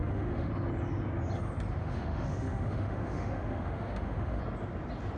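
Distant rumble of a Boeing 787-9's twin GEnx-1B engines as the jet climbs away after takeoff, slowly fading, with small birds chirping.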